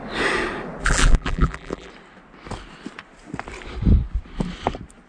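Footsteps scrambling over loose shale and rock, with stones clacking and shifting underfoot in irregular knocks; the sharpest clack comes a little over half a second in.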